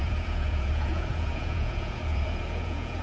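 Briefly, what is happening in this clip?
Small aircraft tug's engine running steadily with a low drone and a faint whine.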